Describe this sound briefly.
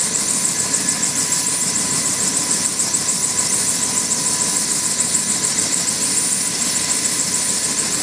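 Bell UH-1 Huey helicopter running on the ground: the steady high whine of its T53-K-13B turboshaft engine over several steady tones, with the two-blade main rotor turning in a fast, even beat.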